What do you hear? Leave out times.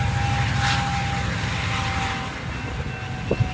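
Rear distributed-power diesel locomotive of an empty coal train, an EMD SD70MAC, droning as it moves away, its engine rumble and steady tone gradually fading.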